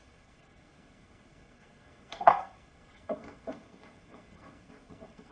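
Hands handling small metal parts at a drill press chuck: two light clicks, then one loud knock about two seconds in, a few lighter knocks about a second later, and soft regular ticking to follow.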